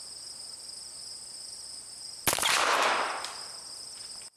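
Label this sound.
revolver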